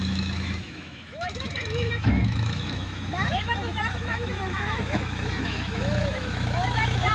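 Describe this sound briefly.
Farm tractor's diesel engine running as it works a front-mounted hydraulic loader, growing louder and quieter as it is worked, with people talking over it.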